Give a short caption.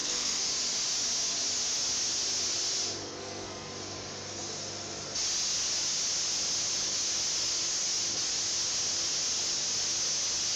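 Gravity-feed paint spray gun hissing steadily with compressed air as it sprays paint.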